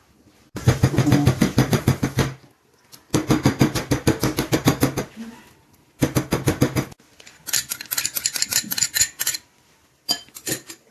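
Raw chicken being pounded on a plastic cutting board to tenderise it: three runs of rapid strikes, about eight a second, the first two lasting about two seconds each and the third shorter. Then a stretch of fainter, hissier scraping, and a few light clicks near the end.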